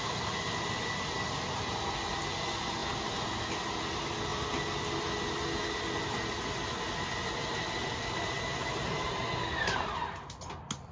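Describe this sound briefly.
Electric slide-out motor of a 2020 Forest River Flagstaff E-Pro travel trailer running as the slide-out room is drawn in.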